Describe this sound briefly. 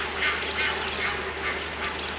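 Bird calls in short clusters of chirps and rising whistles.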